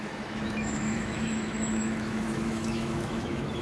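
Steady rush of wind and road noise from riding a bicycle on a paved road, with a steady low drone underneath.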